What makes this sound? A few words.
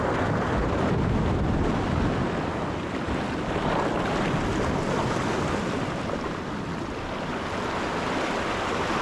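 ocean waves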